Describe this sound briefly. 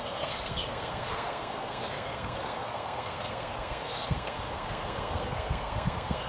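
Pond-side ambience: small birds giving short high chirps in scattered little clusters, over low rumble and bumps.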